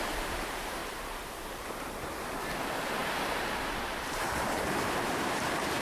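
Ocean surf washing on a beach, with some wind on the microphone; it grows suddenly louder about four and a half seconds in.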